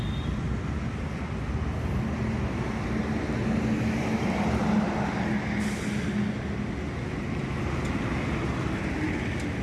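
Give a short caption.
Busy roadside traffic.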